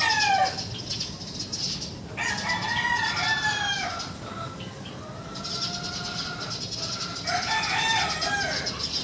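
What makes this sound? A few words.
rooster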